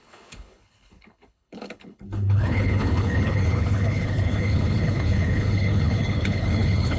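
Condensate pump of a Samsung heat pump tumble dryer switching on about two seconds in, after a few faint clicks, then running with a steady electric hum. The pump is working.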